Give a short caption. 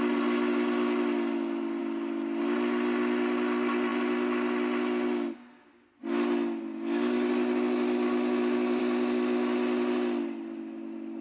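Big Boy No. 4014's chime steam whistle blowing in long blasts, a deep chord of several notes over a hiss of steam.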